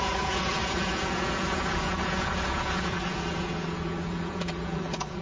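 Volkswagen Passat estate car driving up and slowing to a stop, its engine and tyre noise easing off. Two short clicks come near the end.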